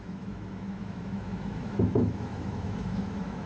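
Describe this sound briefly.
Steady low mechanical hum.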